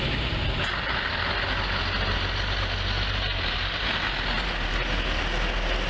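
Scania 164L 480 truck's V8 diesel engine running steadily at low revs as the truck passes close by, with tyre and road noise.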